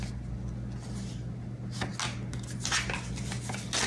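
Paper banknotes rustling as they are handled and flipped through by hand, faint, in a few brief flurries, the last ones near the end.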